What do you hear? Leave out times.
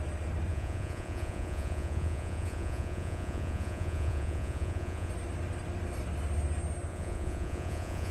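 Vaporetto water bus's engine running steadily underway.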